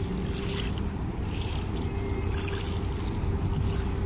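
River water lapping at the bank in repeated small washes, about one a second, over a steady low rumble and a faint steady hum.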